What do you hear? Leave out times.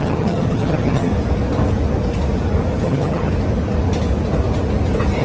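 Underground metro station concourse ambience: a steady low rumble with echoing crowd chatter and occasional faint clicks.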